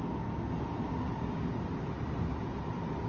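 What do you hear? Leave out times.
Kawasaki C151 metro train in motion, heard from inside the car: a steady rumble of wheels on track with the traction motors' steady tones, which shift pitch a few times.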